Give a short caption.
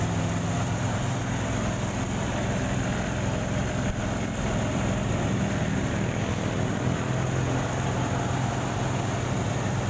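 Small engine of a sugarcane juice press running steadily while cane stalks are fed through its rollers, a constant even hum.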